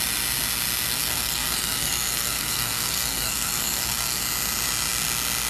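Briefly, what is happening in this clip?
High-voltage collector discharging through a gas discharge tube, giving a steady, high hiss of rapid repeated sparking.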